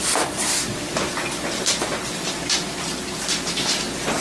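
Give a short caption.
Domestic cat purring steadily and continuously.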